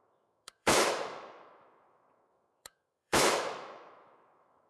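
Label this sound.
rifle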